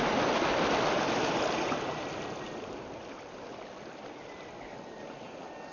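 A sea wave washing onto the shore, swelling at the start and fading away over the next two or three seconds into a faint, steady wash of sea.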